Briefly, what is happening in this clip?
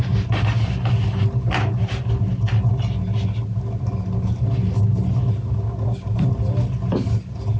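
Wooden rolling pin rolling dough out across a large wooden board, giving a steady low rumble with a few light knocks and taps.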